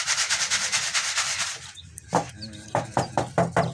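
Plastic tuff-tile mould full of wet concrete mix being worked against a concrete slab. There is a rapid scraping and rubbing for about two seconds, then a run of sharp knocks as the mould is tapped down to settle the mix.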